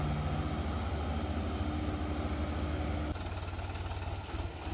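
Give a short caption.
Tractor diesel engine running.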